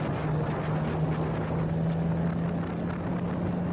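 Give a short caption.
Motorcycle engine running at road speed with wind rushing over the microphone; its steady hum climbs slightly in pitch.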